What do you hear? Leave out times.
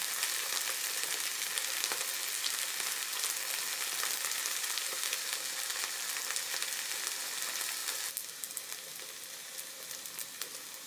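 Rice and red sauce sizzling on a hot tabletop hot plate.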